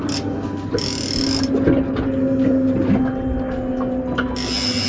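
Fishing reel whirring in two short bursts, about half a second in and again near the end.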